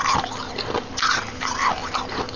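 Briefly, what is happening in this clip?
Close-miked crunching and chewing of powdery blender-crushed ice, in irregular sharp crunches.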